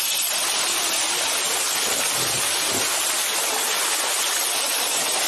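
Steady rush of falling, splashing water, an even hiss strongest in the upper pitches.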